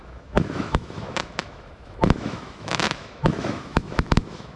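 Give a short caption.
A ground-launched firework firing a series of shots into the air.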